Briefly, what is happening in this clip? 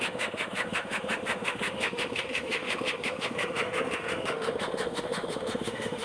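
Small petrol engine running steadily, belt-driving a flywheel chaff cutter (toka) that is chopping green fodder, with a fast, even beat of blade strokes throughout.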